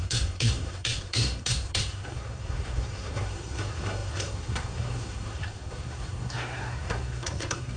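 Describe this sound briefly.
Line wrench and hand tools knocking on seized brake line fittings at the master cylinder.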